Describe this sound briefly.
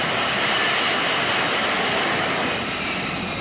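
F-35B's Pratt & Whitney F135 jet engine and shaft-driven lift fan running at hover power.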